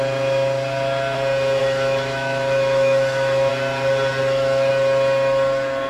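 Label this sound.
tone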